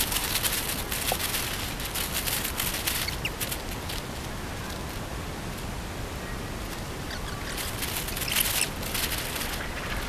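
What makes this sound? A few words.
rustling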